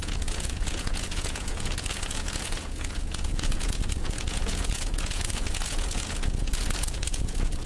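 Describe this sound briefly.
Loud, steady rush of rain and wet-road tyre noise heard from inside a car's cabin, with a heavy low rumble underneath.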